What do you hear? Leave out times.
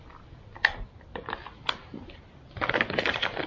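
Scattered light clicks and crinkles from a freeze-dried food pouch being handled.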